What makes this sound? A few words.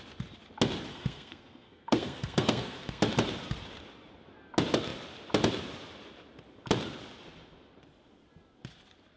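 fireworks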